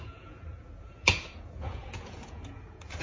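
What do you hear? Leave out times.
Irregular clicks, taps and rustling of packaging and items being handled during an unboxing.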